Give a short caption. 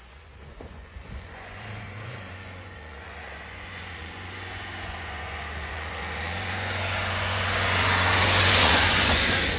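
Dacia Duster 4x4 with the 1.5-litre diesel engine driving up a grassy dirt track and passing close by.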